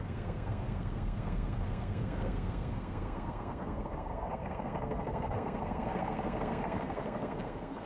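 Water jets of a drive-through car wash spraying over the car, heard from inside the cabin as a steady rushing like heavy rain on the roof and windows. It swells about half a second in and is loudest in the middle.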